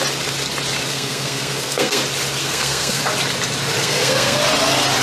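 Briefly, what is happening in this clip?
Food-stall background noise: a steady low hum under a noisy haze.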